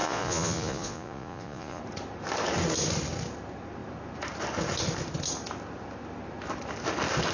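A crinkly plastic packet of chocolate chips being shaken over a steel mixing bowl in four bursts about two seconds apart: the packet crackles and the chips patter out into the bowl.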